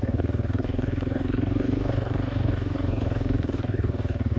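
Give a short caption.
Single-cylinder engine of a 701 LR dual-sport motorcycle running under way on a rough dirt trail. Its pitch rises and falls with the throttle.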